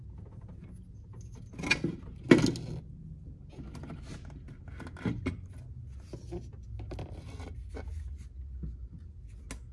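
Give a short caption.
Hands handling and shifting the plastic upper intake cover on a Cadillac CTS 3.2 V6 engine: scattered knocks, clicks and rubbing of plastic parts.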